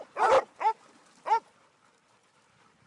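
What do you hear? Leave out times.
Dog barking over and over in quick runs of sharp barks.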